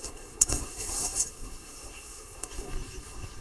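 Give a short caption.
Silicone bowl scraper scraping bread dough off the sides of a stainless steel mixing bowl.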